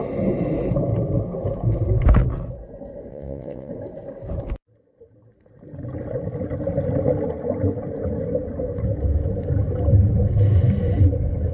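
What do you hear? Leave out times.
Underwater sound through a diving camera: a scuba diver's regulator breathing.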